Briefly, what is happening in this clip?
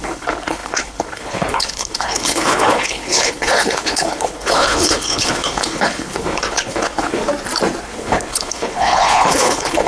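Close-up eating sounds: biting into and chewing pan-fried dumplings, with a constant run of small, irregular wet mouth clicks.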